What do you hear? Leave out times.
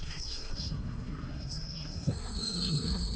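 Crickets chirping in steady high trills that come and go, with a few light clicks of a small knife cutting dough on a tiny wooden board.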